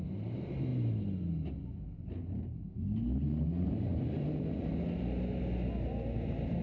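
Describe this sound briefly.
Ford pickup truck's engine revving hard in repeated rises and falls while the stuck truck strains up a slope against a tow line.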